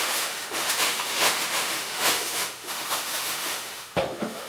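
Thin plastic shopping bags rustling and crinkling as hands rummage through them, with a sharper knock about four seconds in.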